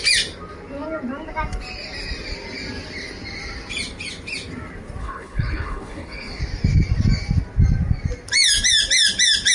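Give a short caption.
Parakeets during a beak-to-beak feed exchange between an Indian ringneck and an Alexandrine.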